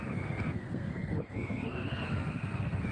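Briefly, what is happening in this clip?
Motor yacht underway in a choppy sea: dense, steady engine drone mixed with wind on the microphone and rushing water, with a thin high whine that wavers up and down for most of the time.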